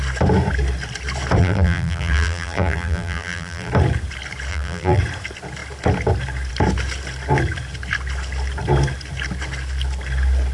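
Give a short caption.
Sea kayak under paddle.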